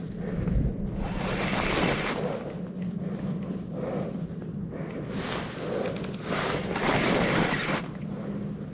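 Daiwa Crest LT4000-C spinning reel being cranked in spells against a hooked fish on a bent rod: a whirring, rasping wind of the gears and line, with the longest stretch from about five to eight seconds in.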